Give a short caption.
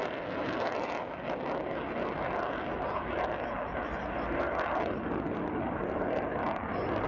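Loud jet noise from a Dassault Rafale fighter's engines flying a display.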